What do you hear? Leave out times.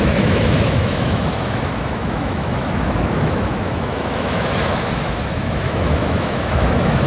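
Sea surf washing ashore, with wind rumbling on the microphone.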